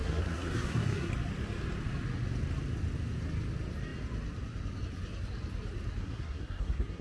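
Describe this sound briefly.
Motor scooter engines running on a busy street, a steady low rumble of traffic with one scooter close by.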